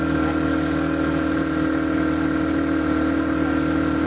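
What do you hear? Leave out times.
A passenger boat's engine running at a steady speed: an even drone that holds unchanged throughout.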